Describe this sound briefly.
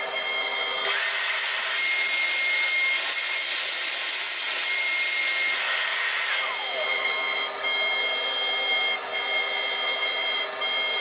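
CNC router spindle running with a steady high whine while its tapered bit mills a wood block.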